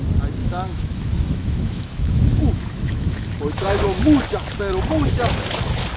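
Wind rumbling on the microphone, with a few short pitched voice-like calls in the second half, the loudest a little past the middle.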